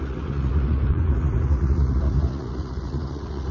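Steady low engine rumble.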